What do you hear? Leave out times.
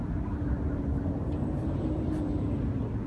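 Steady low rumble of city road traffic.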